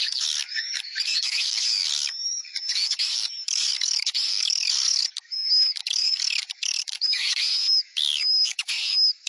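Swiftlet calls from a lure recording used to draw swiftlets into a bird house: dense, shrill twittering chirps with short flat whistled notes repeating over and over, broken by a few sudden short gaps.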